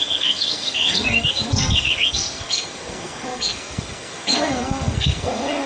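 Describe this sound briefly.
Songbirds chirping and warbling steadily in the trees.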